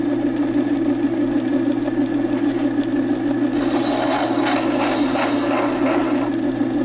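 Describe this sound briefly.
Craftsman Utility Sharpener's electric motor humming steadily, with three spells of steel grinding against its stone wheel as a chipper blade is held to it.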